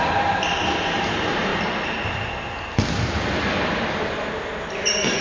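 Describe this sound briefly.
Futsal ball being kicked and struck on an indoor court, with echoing thuds.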